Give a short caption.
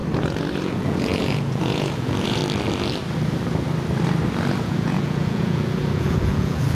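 Motorcycle taxi under way, its small engine running with road noise.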